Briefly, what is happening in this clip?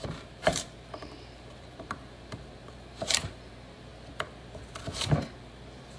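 Kitchen knife cutting carrots on a wooden cutting board.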